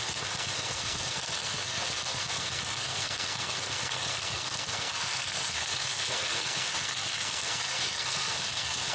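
Boneless chicken pieces sizzling steadily as they fry in oil in a frying pan, the water they gave off already cooked away. The sizzle grows louder in the second half, when a wooden spatula stirs the pieces.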